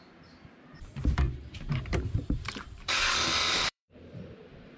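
Knocks and clatter of plastic bottles being handled and set down on a wooden table, then a loud steady hiss lasting under a second that cuts off abruptly.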